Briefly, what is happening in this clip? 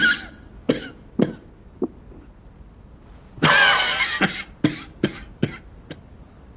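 A man coughing in a series of short, harsh coughs.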